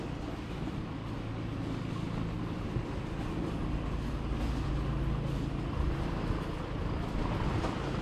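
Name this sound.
traffic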